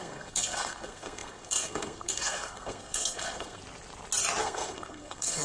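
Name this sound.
spatula stirring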